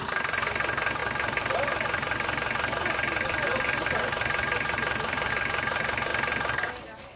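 Canal boat engine idling with an even, rapid beat and a steady whine, driving a newly fitted PowerTwist Plus link V-belt. About six and a half seconds in it is shut off and the sound stops suddenly.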